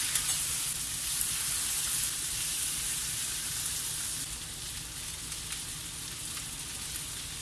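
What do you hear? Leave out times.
Lamb loin chops sizzling in hot oil in a nonstick frying pan.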